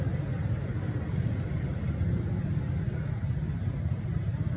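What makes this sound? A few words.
rumble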